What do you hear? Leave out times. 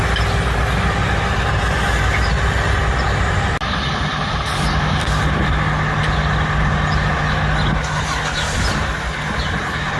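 Large diesel engine of a mobile crane running steadily under load while it lifts a rooftop unit.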